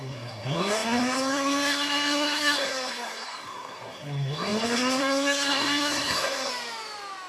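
Lotus 580-watt electric hand planer taking passes along a strip of wood. Its motor whines up to speed about half a second in, runs for a couple of seconds, then is released and winds down with falling pitch. It spins up again about halfway through and winds down once more near the end.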